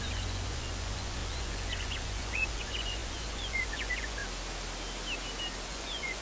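Birds chirping: many short, high notes, some sliding downward, scattered through, over a faint low steady hum that stops near the end.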